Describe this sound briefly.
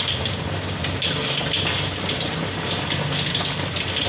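Corn fritters crackling and sizzling as they fry in hot oil in a wok, while a metal spatula works them in the pan.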